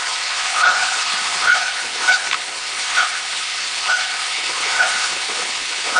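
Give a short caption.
Canada goose honking in flight.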